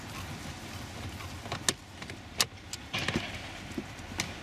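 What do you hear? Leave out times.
Plastic interior trim panels of a 2019 Toyota RAV4 being handled and unclipped under the dashboard: scattered clicks, knocks and rattles.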